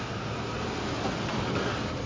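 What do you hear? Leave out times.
Freight cars rolling slowly along yard track, steel wheels on the rails, over the steady low drone of an EMD SD40 diesel locomotive working the cut.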